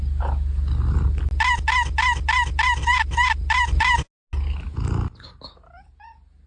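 Edited meme soundtrack: a steady low drone, then a rapid run of about nine identical pitched animal calls, about three a second, that cuts off abruptly into a moment of dead silence, followed by a few short, higher rising chirps.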